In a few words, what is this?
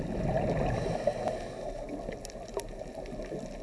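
water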